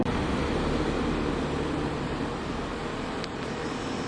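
Steady city street noise: a low, even hum of traffic, with a single faint click about three and a half seconds in.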